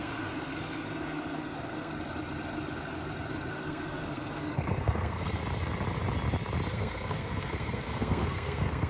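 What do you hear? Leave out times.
Electric drill running steadily as its twist bit bores into a tractor engine block, the metal chips being cut away. At times a steady motor whine sits over the cutting noise, and the sound shifts abruptly a few times.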